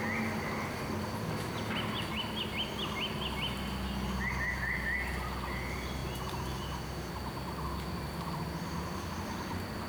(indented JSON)
{
  "title": "545台灣南投縣埔里鎮桃米里 - In the woods",
  "date": "2016-04-19 06:31:00",
  "description": "In the woods, Bird sounds, Traffic Sound\nZoom H2n MS+XY",
  "latitude": "23.94",
  "longitude": "120.92",
  "altitude": "518",
  "timezone": "Asia/Taipei"
}